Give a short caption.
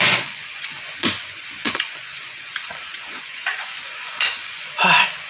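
A person eating noodles and rice with a metal spoon from a bowl: scattered short clicks of the spoon against the bowl, with slurping and chewing.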